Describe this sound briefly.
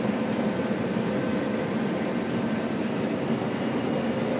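Combine harvester running steadily while harvesting corn, heard from inside the cab as a constant machine drone with a steady hum.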